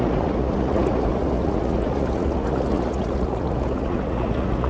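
Steady underwater ocean ambience: a low, even wash of water noise with faint scattered clicks.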